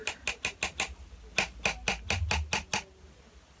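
A spoon clicking and tapping rapidly against a container while scooping up the coffee-grounds scrub: two quick runs of sharp clicks that stop about three seconds in.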